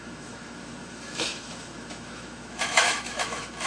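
After a couple of seconds of quiet, a few short metallic scrapes and grinds near the end: a screwdriver turned with a wrench on its square shank, working a stuck screw loose.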